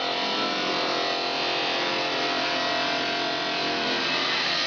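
Vacuum membrane press running steadily: a loud, even hiss over a motor hum with several steady tones.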